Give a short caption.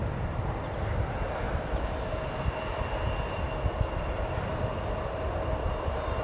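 Airbus A330-900neo's Rolls-Royce Trent 7000 turbofans at takeoff thrust.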